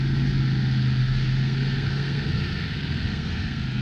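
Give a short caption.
Off-road 4x4's engine running at steady, raised revs as it pushes through snow and mud.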